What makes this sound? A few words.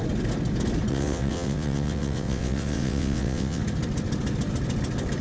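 go-kart engine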